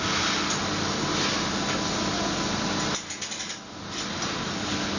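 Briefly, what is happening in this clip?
Hand-disinfection hygiene station with turnstile making a steady mechanical whirr and hiss.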